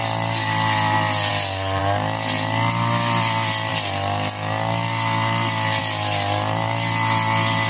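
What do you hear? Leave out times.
Backpack brush cutter's engine running at high revs throughout.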